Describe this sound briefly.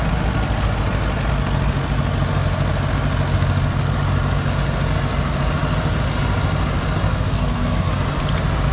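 Small boat engine running steadily.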